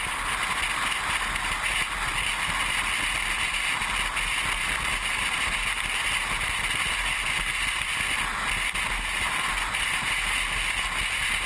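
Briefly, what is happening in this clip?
Steady noise of a car driving at highway speed: an even rush of tyre and wind noise with no changes.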